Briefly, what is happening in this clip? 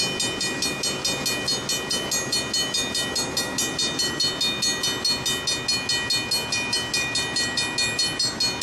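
Railroad crossing warning bell ringing continuously in rapid, even strikes.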